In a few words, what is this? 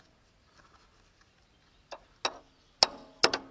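hammer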